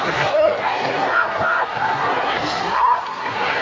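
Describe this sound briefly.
Basketball dribbling on a hardwood gym floor during live play, under constant overlapping shouts and chatter from players, coaches and spectators in a large echoing gym.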